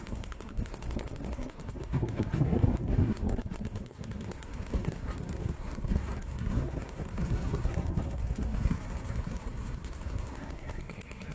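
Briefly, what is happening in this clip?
Suzuki Satria 120's two-stroke single-cylinder engine with a hollowed-out roadrace exhaust, ridden along, giving a loud, rapid rattling exhaust note.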